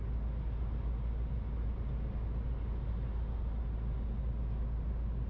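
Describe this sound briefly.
MAN TGX 18.510 semi-truck driving steadily, its straight-six diesel giving a constant low drone under an even hiss of tyre and road noise.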